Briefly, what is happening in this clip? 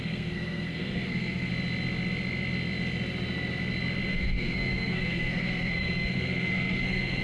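Snow Joe snow blower running steadily while throwing snow, a high whine over a low hum, growing louder as it comes closer.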